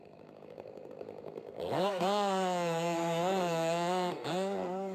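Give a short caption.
Large chainsaw cutting through a redwood's trunk in the felling cut.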